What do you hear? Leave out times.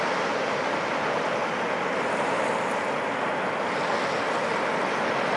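Small sea waves washing up the beach and drawing back in a continuous rush of surf.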